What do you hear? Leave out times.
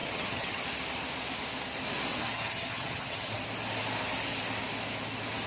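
Compressed-air paint spray gun hissing steadily while spraying paint onto a car body.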